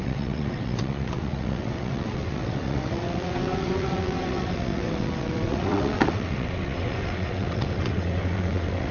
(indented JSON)
{
  "title": "紅頭村, Ponso no Tao - Farm equipment sound",
  "date": "2014-10-30 08:59:00",
  "description": "Traffic Sound, Next to the road, Farm equipment sound\nZoom H2n MS +XY",
  "latitude": "22.04",
  "longitude": "121.53",
  "altitude": "15",
  "timezone": "Asia/Taipei"
}